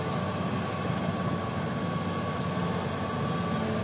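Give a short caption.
Hitachi hydraulic crawler excavator's diesel engine running steadily as it digs and swings sand, with a whining tone that rises and falls slightly in pitch as the machine works.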